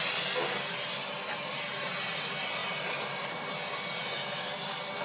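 Vacuum cleaner running steadily for dust extraction: an even rushing hiss with a faint high whine.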